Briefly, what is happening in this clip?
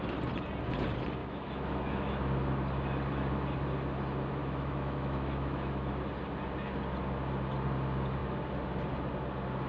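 Steady engine hum and road noise inside a diesel vehicle cruising at speed on an expressway.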